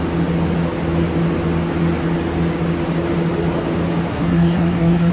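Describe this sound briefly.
Greenhouse ventilation or climate-control machinery running: a steady low hum over a hiss.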